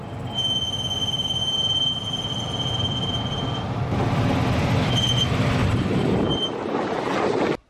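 Bryant furnace blower motor running with a steady rush of air and a high-pitched squeal. The squeal holds one pitch for about three seconds, then comes back as short chirps. This is the squeak of a dry motor bearing that needs oil.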